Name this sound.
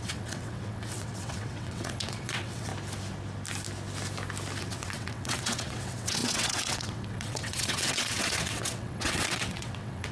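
plastic wrap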